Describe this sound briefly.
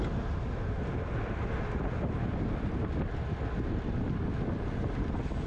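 Steady wind rumble buffeting the microphone of a bicycle rider's camera at race speed.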